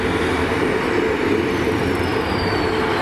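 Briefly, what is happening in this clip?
Transport for Wales Class 150 diesel multiple unit running into the platform and passing close by, its underfloor diesel engines droning steadily with a constant mid-pitched hum.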